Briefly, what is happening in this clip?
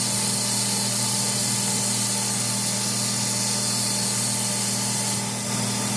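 Belt grinder running with a steady motor hum while a forged steel knife blade is pressed to the abrasive belt in repeated passes, the grinding hiss coming and going with each pass.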